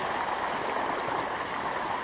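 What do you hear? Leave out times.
Fast river current rushing over and around rocks, a steady, unbroken rush of water; the river is running high and fast after heavy rain.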